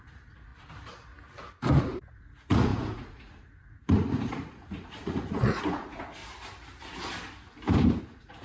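Sheetrock (drywall) pieces being snapped and dropped into a plastic trash can: a string of sharp knocks with rough crumbling and scraping in between, the knocks coming closer together near the end.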